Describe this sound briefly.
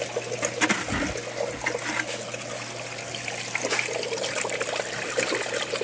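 Water running and splashing down a small stainless-steel sluice as gold concentrate is spooned in, over a steady low hum.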